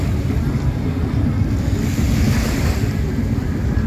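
Wind buffeting the microphone as a steady, fluttering low rumble, over the wash of the sea at the shore.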